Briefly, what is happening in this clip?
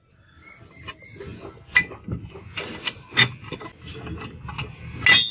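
A steel chopper blade and a bench vise clinking and clanking as the blade is clamped and repositioned in the jaws and the vise handle is turned. It comes as a series of sharp, separate metal clicks and knocks.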